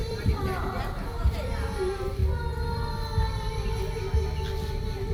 No., Guānhǎi Blvd, Bali District, New Taipei City - Sunday afternoon
Sound of holiday and leisure tourists and residents, Binaural recordings
New Taipei City, Taiwan, 1 July, 16:49